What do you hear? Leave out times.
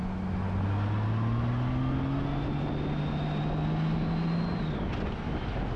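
Steady wind and road rush on a Honda Gold Wing F6B touring motorcycle at highway speed.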